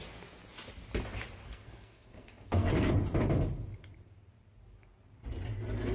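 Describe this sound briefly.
Passenger lift at the ground floor.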